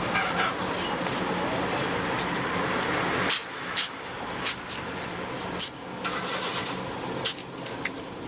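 Street noise from a passing road vehicle, swelling and then dropping off suddenly a little over two and a half seconds in, followed by a quieter background with scattered sharp clicks and knocks.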